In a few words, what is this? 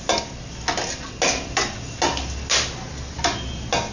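spoon and pan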